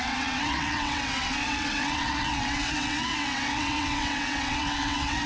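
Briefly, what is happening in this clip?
GEPRC Cinelog 35 FPV drone's brushless motors and propellers whining in fast flight, heard close up from the drone's onboard camera. The pitch wavers up and down continually with the throttle.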